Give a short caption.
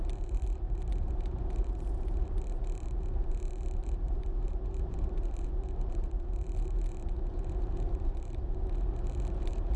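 Car driving at steady cruising speed, heard from inside the cabin: a heavy low rumble of road and engine noise with a constant hum over it, unchanging throughout.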